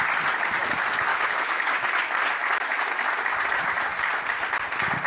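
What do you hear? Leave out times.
Audience applauding: many hands clapping steadily and densely, with no break.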